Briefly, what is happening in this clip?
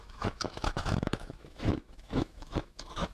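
A slab of flaky freezer frost being bitten and chewed.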